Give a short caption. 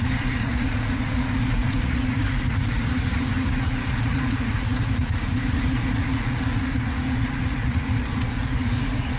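Ride-on backyard railroad train rolling along its track, a steady rumble of wheels on rail.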